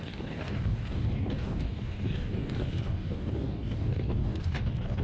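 Trail motorbike on the move: a loud, steady low rumble with wind buffeting the microphone and a few light knocks.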